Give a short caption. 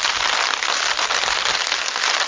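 Rain falling on a canoe and the water around it.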